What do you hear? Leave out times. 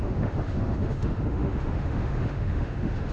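Steady wind noise buffeting the microphone of a body-worn camera on a rider moving at cruising speed on an electric moped, heavy in the low end.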